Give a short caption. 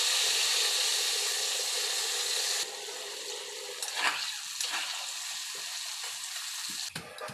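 Vegetables frying in hot oil in an iron wok, a steady loud sizzle.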